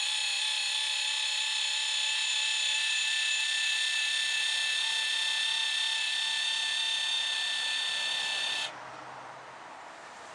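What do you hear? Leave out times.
Electric motor of a 12-volt linear actuator with a 12-inch stroke, running with a steady high whine as it pushes the snow plow blade around to an angle.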